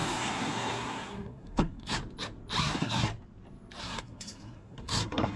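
Steady machinery noise that cuts off abruptly about one and a half seconds in. After it comes a cordless drill/driver run in several short bursts, its motor pitch rising and falling, as it works the mounting screws of a refrigeration pressure control. Sharp clicks of metal handling come between the bursts.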